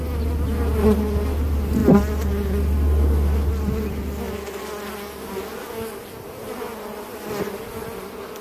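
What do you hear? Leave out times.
Honeybees buzzing at a hive entrance: a steady, wavering drone of many bees, with individual bees' pitches rising and falling as they fly past.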